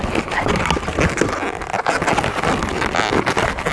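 Latex 260 modelling balloons being handled and twisted: scattered rubbing squeaks and small clicks, with two sharper clicks about a second in.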